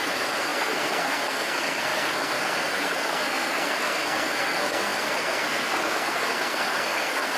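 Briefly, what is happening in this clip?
Small forest stream running over rocks in shallow cascades: a steady, even sound of flowing water.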